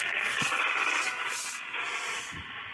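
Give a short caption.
Tinny, narrow-band sound from a McDonald's drive-thru order speaker.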